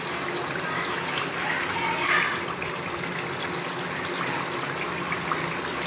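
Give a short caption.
Steady simmering and bubbling of food cooking on the stove.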